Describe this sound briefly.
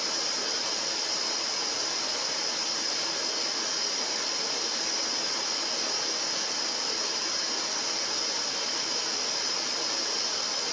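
Steady static noise: a constant, even hiss that is strongest high in the treble.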